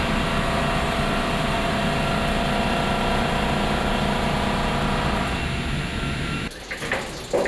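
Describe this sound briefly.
Steady mechanical hum with several steady tones, like building ventilation or climate-control machinery.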